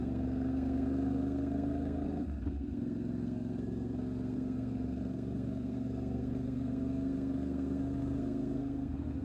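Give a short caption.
CFMOTO 450SR's parallel-twin engine pulling through the gears.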